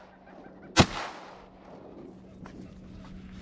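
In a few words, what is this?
shotgun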